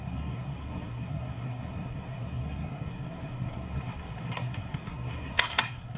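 A steady low hum, with rustling and sharp clicks from about three and a half seconds in as a cardboard product box is opened and its contents handled, two clicks near the end louder than the rest.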